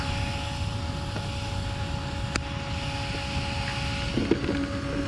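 A steady mechanical drone holding one constant pitch over low rumbling noise, with a single sharp click just under halfway through.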